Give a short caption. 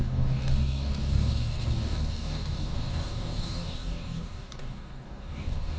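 Road traffic passing close by: truck and car engines, their pitch rising and falling as one vehicle after another goes past.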